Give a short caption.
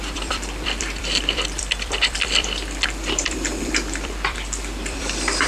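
Two cats eating wet cat food from bowls: soft, irregular chewing, smacking and licking, with small clicks.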